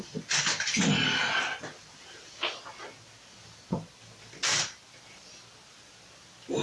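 Scattered rustling and knocks of bedding and a bed being handled, with a brief sharp sound about four and a half seconds in, the loudest of them, and a short burst of noise near the end.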